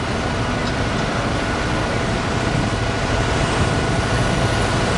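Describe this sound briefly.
Dense city traffic noise that swells steadily louder, with a faint steady high tone held over it.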